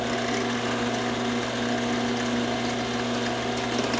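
Drill press running, its bit boring a hole into a small wooden block: a steady motor hum with the noise of the cut.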